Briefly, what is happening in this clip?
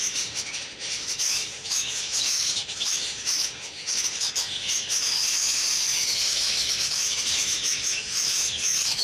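Budgerigars chattering, a dense and continuous high twittering.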